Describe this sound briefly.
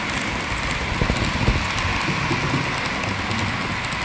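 Model train, an E.645 locomotive hauling covered coil wagons, rolling along the layout track close by. It makes a steady rushing rattle of small wheels on rail, with many small irregular clicks.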